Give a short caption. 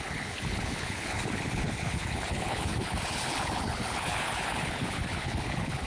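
Ocean surf breaking and washing against a concrete breakwater wall, the hiss of the white water swelling and easing in surges.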